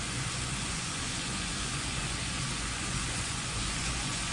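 Marinated chicken skewers frying on a hot non-stick tawa: a steady, even sizzle.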